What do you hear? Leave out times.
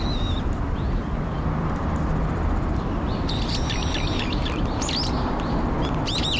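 Brown-eared bulbul calling.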